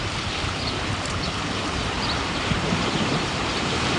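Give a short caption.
Steady ambience of shallow tidal water and wind.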